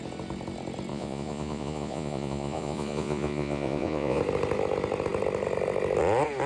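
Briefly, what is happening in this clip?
Gas chainsaw running at idle and growing louder.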